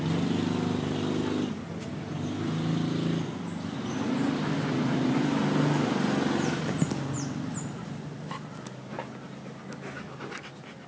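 A motor vehicle engine running close by, its low hum growing louder and then fading away over several seconds. A few light clicks come near the end.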